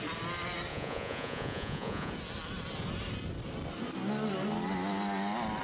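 Small two-stroke KTM 85 SX motocross bikes revving as they ride, the engine pitch rising and falling with the throttle.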